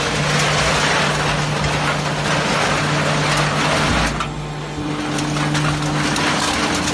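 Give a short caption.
Enerpat fully automatic aluminium can baler pressing used beverage cans: a steady motor hum under the loud noise of cans being crushed.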